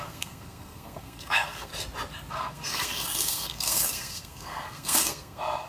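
Close-up eating sounds: short bursts of slurping and sucking as meat is drawn from a large chili-sauce-dipped prawn, with breathy puffs between them.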